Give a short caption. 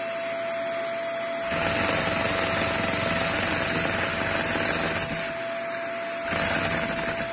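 Vacuum cleaner running with a steady whine and hiss, its suction driving a LEGO inline two-cylinder vacuum engine that is hand-cranked to start.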